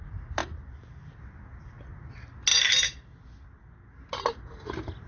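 A metal ladle and the pot's metal lid clink and clatter against a metal cooking pot. There is one loud clatter about halfway through and two lighter ringing knocks after it.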